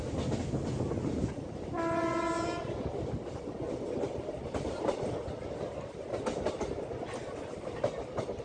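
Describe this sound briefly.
Passenger train running through a tunnel, heard from an open coach door: a loud, dense rumble of wheels and carriages.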